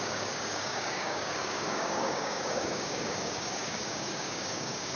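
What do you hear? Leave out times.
Pressure washer spraying a jet of water onto a car's bodywork, a steady hiss.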